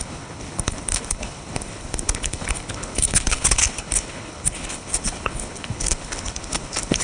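Prefilled communion cup packet being opened by hand: its plastic and foil seals peeled back with crinkling and small clicks, loudest in a cluster about two and a half to three and a half seconds in.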